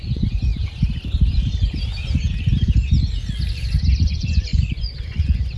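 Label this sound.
wind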